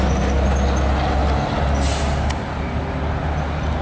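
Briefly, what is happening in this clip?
Diesel engine of a tri-axle roll-off truck running as it drives by.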